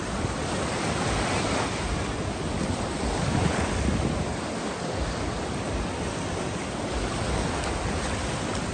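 Atlantic Ocean surf breaking and washing up the beach, a steady rushing wash that swells about one and a half and three and a half seconds in, with wind rumbling on the microphone.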